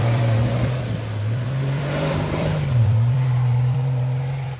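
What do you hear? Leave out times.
Off-road 4x4 engine revving.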